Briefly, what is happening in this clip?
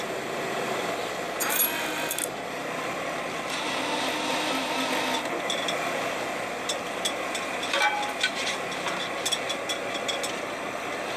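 Steady hum of a seine fishing boat's engine and deck machinery running.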